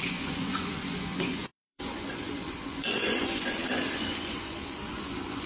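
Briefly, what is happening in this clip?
A metal spoon stirring and scraping in a saucepan of cardamom sugar syrup.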